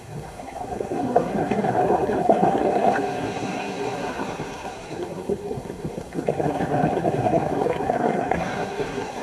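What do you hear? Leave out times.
Scuba diver breathing through a regulator underwater: slow repeated breaths, each a gurgling rush of exhaled bubbles together with a short hiss of the regulator, about four breaths.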